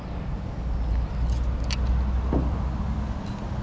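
Steady low rumble of wind on the microphone, swelling for a couple of seconds in the middle, with a few faint light clicks.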